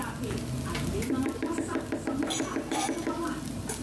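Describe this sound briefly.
Plastic slotted spatula scraping, stirring and turning fried rice in a nonstick frying pan, with light sizzling. Quick, repeated scrapes and taps against the pan.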